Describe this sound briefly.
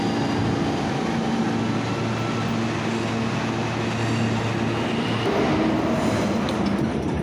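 New York City subway train running between stations: a steady rumble of wheels on rail with a continuous hum.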